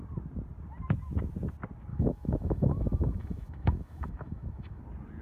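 Wind rumbling on a microphone at grass level, with a few sharp thuds of a football being struck, the loudest about three and a half seconds in.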